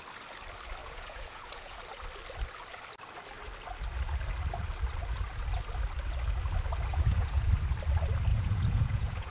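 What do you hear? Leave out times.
Small stream running steadily over rocks.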